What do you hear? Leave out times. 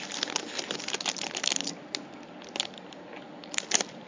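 Clear plastic bags around squishy toys crinkling as they are handled.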